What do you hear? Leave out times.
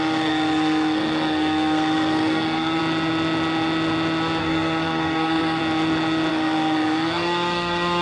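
Big Stick 60 RC model plane's engine running steadily in flight.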